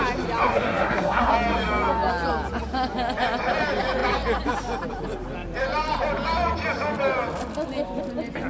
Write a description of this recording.
25.02.2009 0:15 mitternächtliche rituelle öffentliche verbrennung des nubbels in der bismarckstr., damit endet der karneval / ritual public burning of the nubbel at midnight, end of carnival.